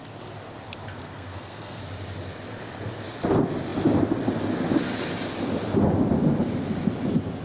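Thunder from a nearby cloud-to-ground lightning strike: quiet at first, then breaking into a loud, low rumble about three seconds in that goes on to the end.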